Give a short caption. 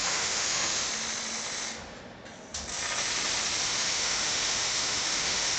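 Panasonic robot MIG welding: the arc gives a steady, loud hiss and crackle.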